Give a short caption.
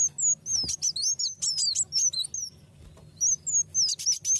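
Sunbird (kolibri wulung) lure call.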